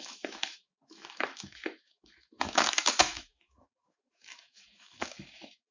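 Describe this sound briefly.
Shiny black fabric of a Godox octagon softbox rustling and crinkling as it is handled and shifted, in irregular bursts.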